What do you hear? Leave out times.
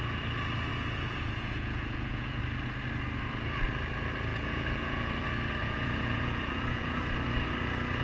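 Suzuki King Quad 750 ATV's single-cylinder engine running steadily under way on a dirt road, with a whine that drifts slightly in pitch.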